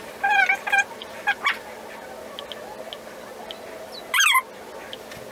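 A pet animal's short, high-pitched calls: two quick ones about half a second in, then a louder one near the end, with a couple of light clicks between.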